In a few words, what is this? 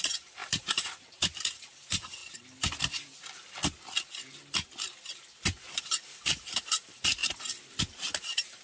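hoe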